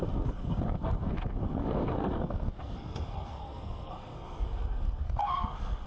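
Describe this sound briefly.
Wind buffeting the microphone on a swinging pirate-ship ride as it swings back and forth, swelling and easing with the swings.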